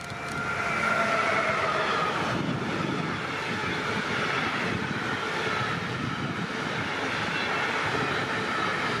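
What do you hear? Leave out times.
A train rolling past close by.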